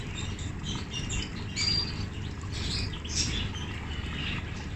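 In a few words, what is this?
cage birds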